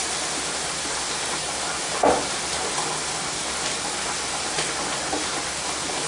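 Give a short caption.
Steady sizzling hiss of food frying in a pan.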